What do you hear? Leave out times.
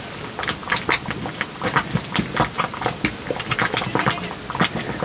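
Wooden stick stirring a thick porridge in a metal pot.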